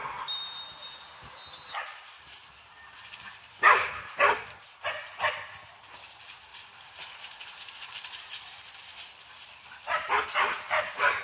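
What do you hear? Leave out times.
Dogs barking in rapid flurries of several barks, pausing between them.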